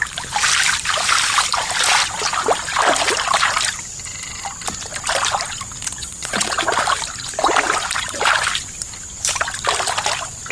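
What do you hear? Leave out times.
Water splashing and sloshing in irregular bursts, as from hands or objects moving in water.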